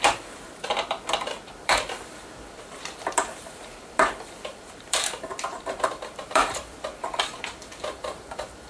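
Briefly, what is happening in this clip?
Side cutters snipping off the excess leads of newly fitted capacitors on a circuit board.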